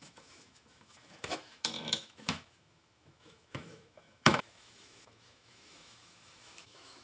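Wooden blocks and a wooden handscrew clamp being handled on a workbench: a few light knocks and a short rubbing scrape, with one sharper knock about four and a half seconds in.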